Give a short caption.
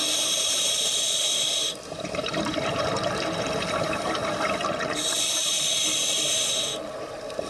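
Scuba diver breathing through a regulator underwater.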